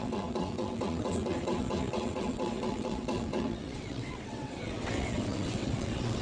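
Rapid, regular knocking, about three strikes a second, each with a short ring, that stops about three and a half seconds in, over a steady low hum.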